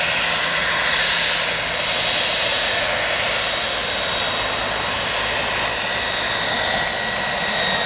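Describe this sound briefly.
Boeing 757's twin jet engines running as it taxis on the runway.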